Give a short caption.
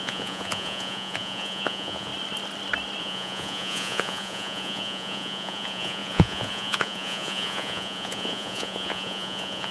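Frog chorus, a steady high-pitched trilling, under rain falling on leaves, with scattered sharp ticks of drops.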